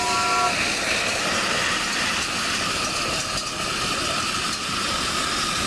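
Chime whistle of a miniature ride-on live steam locomotive, several tones sounding together as one chord, cutting off about a second in; a steady hiss follows as the train runs on.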